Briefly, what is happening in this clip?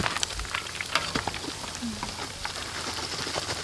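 Hot oil sizzling in a wok as chicken legs deep-fry: a steady hiss full of small crackles and pops.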